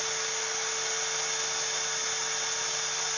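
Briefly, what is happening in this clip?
Router spindle on a hobby CNC router running steadily at high speed, a high whine, while it cuts holes in a plywood sheet.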